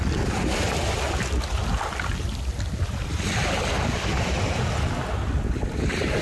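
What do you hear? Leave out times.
Small waves washing up a sand and pebble shore, three washes that each swell and fade as a hiss, over steady wind rumbling on the microphone.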